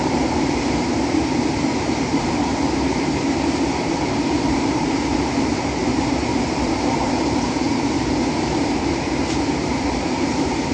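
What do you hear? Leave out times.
Steady running noise inside an MTR A-Train electric multiple unit car in motion: a constant rumble of wheels on rail and running gear, with no clear clickety-clack rhythm and no change in pace.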